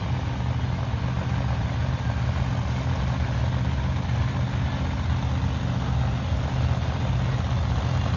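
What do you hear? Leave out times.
A drag racing car's engine runs loud and steady at low revs.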